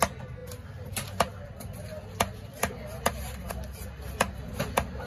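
Large knife chopping trevally fillet into chunks on a wooden log chopping block: sharp, irregular knocks about two a second, over a steady low background rumble.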